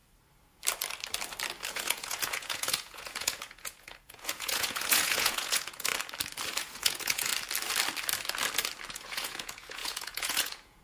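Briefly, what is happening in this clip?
Packaging being handled and unwrapped.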